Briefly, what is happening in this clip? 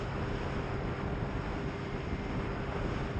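Snowmobile engine running steadily at riding speed, mixed with wind buffeting the microphone.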